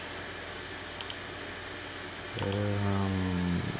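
Two quick mouse clicks over the steady whir of the computer's cooling fan, then a man's low hum, a held "hmm" lasting about a second, near the end.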